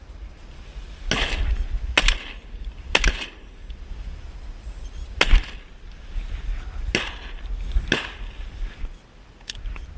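A string of sharp shotgun shots, seven or so spaced one to two seconds apart, each with a short echo.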